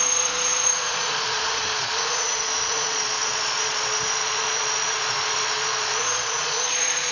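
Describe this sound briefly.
An electric power tool's motor running with a steady high whine whose pitch rises and falls a little as the load changes.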